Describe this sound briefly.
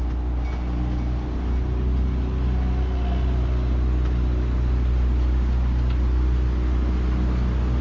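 Catalina 25 sailboat's auxiliary motor running steadily at an even speed.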